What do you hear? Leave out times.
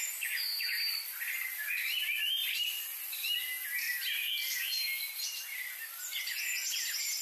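Many small birds chirping in the surrounding trees, short overlapping calls coming in busier spells, over a steady faint high hiss.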